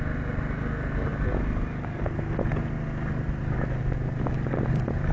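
Steady low hum of an engine running aboard a small fishing boat, with scattered light knocks and clatter, a few more toward the end.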